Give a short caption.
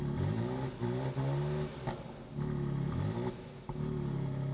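BMW X4 M Competition's twin-turbocharged 3.0-litre inline-six idling while parked, blipped repeatedly through its quad exhaust.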